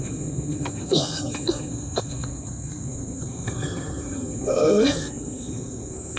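Steady high chirring of insects throughout, with a few short sharp knocks about a second in and a brief voice exclamation about five seconds in.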